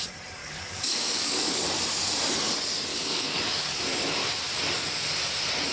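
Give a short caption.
Gravity-feed automotive spray gun spraying a coat of white paint onto a car door: a steady hiss of compressed air and atomised paint.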